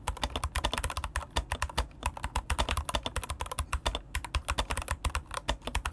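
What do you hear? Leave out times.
Fast continuous typing on an ilovbee i61 hot-swappable 60% mechanical keyboard with its stock ilovbee Red linear switches and PBT keycaps: a dense run of keystrokes.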